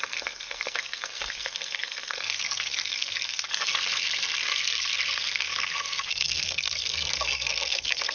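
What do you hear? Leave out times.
Whole quail frying in hot oil in a wok.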